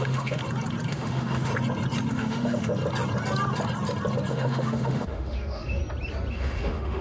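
Hydraulic oil poured in a steady stream from a metal jerry can into a funnel, filling a truck's hydraulic jack, with a steady hum underneath. About five seconds in it gives way abruptly to a low rumble.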